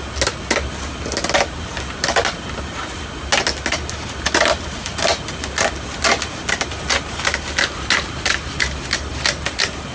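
Scissors snipping through the cab's woven grill cloth in a run of short crisp cuts, sparse at first, then about two or three a second.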